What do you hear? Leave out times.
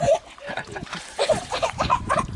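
Pool water splashing.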